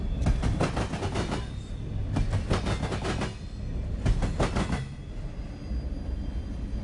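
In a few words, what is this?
freight train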